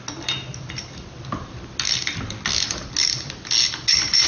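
Hand socket ratchet clicking as it backs out a long through-bolt from the end of a trolling motor housing. It starts with faint handling noise, then a quick run of sharp ratchet clicks from about one and a half seconds in.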